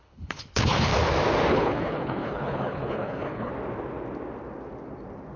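A small click as the fuse igniter is pulled. About half a second in, a demolition charge detonates with a sharp blast, and a long rumble follows that slowly fades away.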